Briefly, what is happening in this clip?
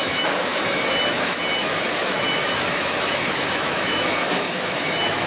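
A forklift engine running steadily as it hauls a heavy generator set on a roller skate across concrete.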